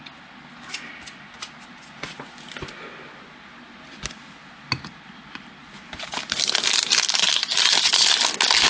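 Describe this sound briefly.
Trading cards being handled, with scattered light clicks and taps.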